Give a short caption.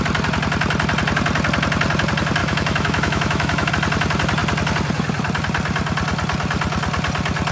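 Single-cylinder diesel engine of a two-wheel walking tractor running steadily with a fast, even chugging beat while it works through wet paddy mud.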